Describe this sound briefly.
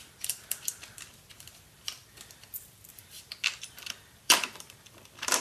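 Irregular light metallic clicks and taps of a hand wrench working a bolt on the dirt bike.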